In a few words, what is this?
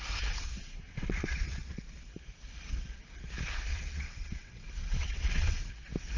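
skis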